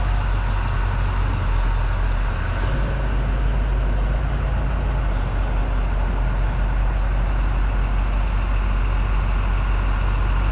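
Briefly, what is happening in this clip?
Heavy plow truck's engine running with a steady low rumble as the truck is driven forward and backed up.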